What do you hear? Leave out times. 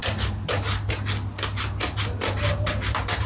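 Scissors cutting a long strip from a sheet of A4 printer paper.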